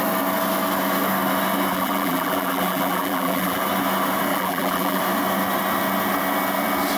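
Steady electrical hum from a 3D-printer extruder and hotend test rig, a few steady tones over a constant hiss.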